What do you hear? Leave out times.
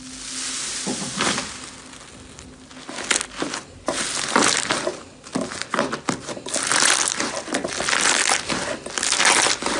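Hands squeezing and kneading a bowl of thick yellow slime, giving dense runs of short crackles and pops in repeated bursts.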